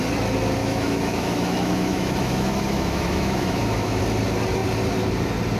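Mercedes-Benz O500UA articulated bus's OM 457 straight-six diesel engine running steadily, heard from inside the passenger cabin, its note shifting slightly in pitch.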